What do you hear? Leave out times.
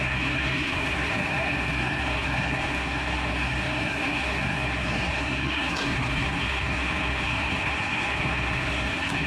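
Caterpillar 307B mini excavator's diesel engine running steadily while the boom and bucket are worked, with whining tones that come and go as the hydraulics are moved. A few sharp knocks sound as the arm moves.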